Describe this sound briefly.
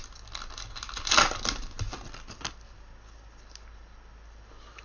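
Foil wrapper of a trading-card pack being torn open and crinkled by gloved hands, in a run of irregular rips and rustles.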